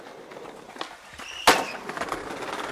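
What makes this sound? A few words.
skateboard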